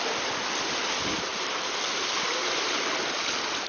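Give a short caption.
Small waves of a calm sea washing and lapping among shoreline rocks in shallow water, a steady splashing hiss.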